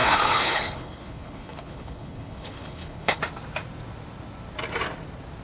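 Electric heat gun blowing hot air onto heat-shrink tubing over a soldered wire splice: a loud, even hiss that cuts off about half a second in. After it, a few light clicks and a brief rustle as the sealed splice is handled.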